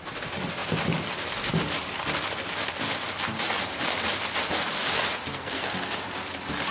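Aluminium foil crinkling and crackling as gloved hands peel it off a roasting pan and lift it away. A single short falling whistle sounds near the end.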